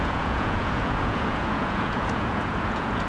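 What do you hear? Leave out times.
Steady outdoor background noise, an even hiss with a low rumble.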